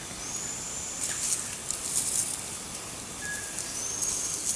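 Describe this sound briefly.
Dry leaf litter, twigs and bark rustling and crackling in irregular bursts as a hand rummages through it and tugs at a strand of frayed rope.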